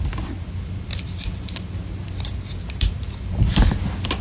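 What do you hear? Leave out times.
Plastic LEGO bricks and plates clicking and tapping in irregular sharp clicks as they are handled and pressed together.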